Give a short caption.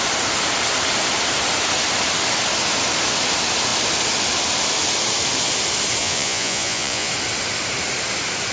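Spring-fed waterfall, groundwater gushing out across a wide mossy rock face in many cascades and running over boulders below, rushing steadily.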